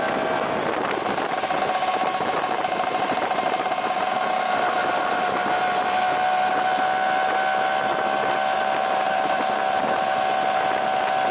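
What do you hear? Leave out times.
Vespa PX scooter's single-cylinder two-stroke engine under way.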